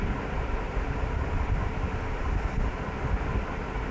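Steady low rumble and hiss of background noise with no distinct events, like a fan or air conditioner picked up by the microphone.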